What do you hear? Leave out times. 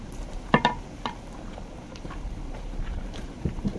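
Quick light clicks and taps of pomegranates being handled: knives cutting into the rinds and fruit knocking together in a wicker basket.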